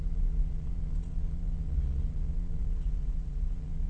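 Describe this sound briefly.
Steady low electrical hum, with a few faint mouse clicks scattered through it.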